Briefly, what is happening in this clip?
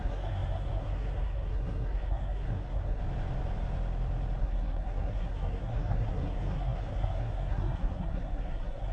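A car being driven through town: steady engine and road noise, low and even throughout.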